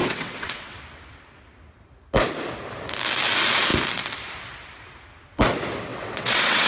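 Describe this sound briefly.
Aerial fireworks going off.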